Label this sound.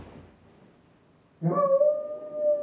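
howl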